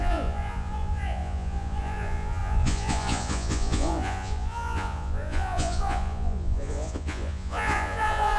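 Paintball markers firing a quick string of sharp pops, about five a second, starting about two and a half seconds in, then a few more shots about five and a half seconds in, over players' voices.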